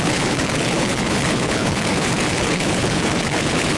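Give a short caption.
Streamliner land-speed race car at speed on its run: a loud, steady mix of engine and wind noise that holds an even level without change.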